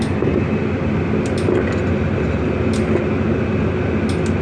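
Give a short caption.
Hands at work on a circuit board with a soldering iron at a workbench.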